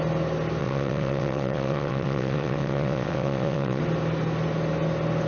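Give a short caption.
Samsung ME88SUW microwave oven running in defrost mode, a steady hum.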